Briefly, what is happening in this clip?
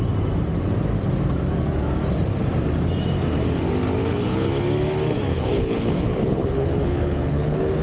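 Kawasaki ZX-6R inline-four engine running at low speed in traffic.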